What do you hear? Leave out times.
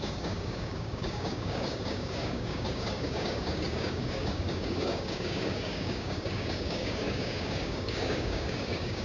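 Freight train rumbling past a railway crossing.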